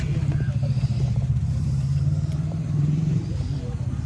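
Low, steady rumble of a running engine with a rapid even pulse, a little louder about three seconds in, with faint voices over it.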